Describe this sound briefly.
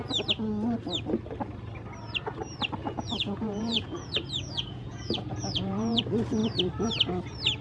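Several ducklings peeping continuously.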